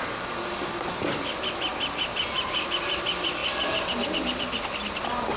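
An insect chirping in a rapid, even series of short high pulses, about eight a second, starting about a second in and fading out near the end. A single soft knock comes just before it starts.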